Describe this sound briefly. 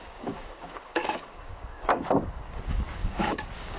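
Sawn wooden boards knocking against each other as they are handled and stacked: several sharp wooden clacks, some in quick pairs.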